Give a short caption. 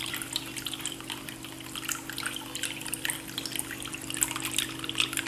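Water trickling and dripping from bamboo spouts into the water-filled bamboo cups of a small tabletop fountain: a continuous patter of many small irregular drips and splashes, over a low steady hum.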